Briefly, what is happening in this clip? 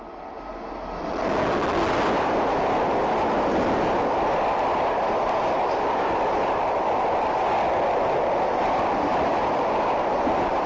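A freight train hauled by a class 66 diesel locomotive passing close by at speed.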